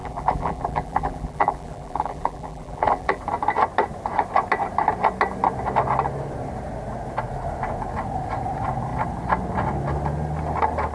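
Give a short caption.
Screwdriver clicking and scraping on the terminal screws and wires inside a rusted metal A/C disconnect box, in scattered sharp ticks.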